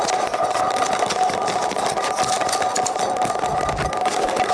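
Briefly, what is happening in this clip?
A steady buzzing drone holding two tones, one stronger than the other, over a fluttering texture.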